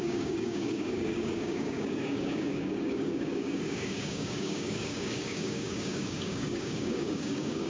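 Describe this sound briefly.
Commercial wok range's gas burners and overhead extractor hood running: a steady low rumble.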